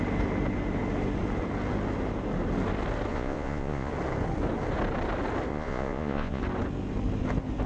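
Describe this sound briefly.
Vespa scooter engine accelerating.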